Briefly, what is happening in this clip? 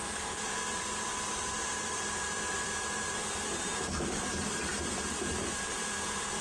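KitchenAid stand mixer running at high speed, beating a thick cream-cheese cream in its steel bowl: a steady motor whir with a steady high tone.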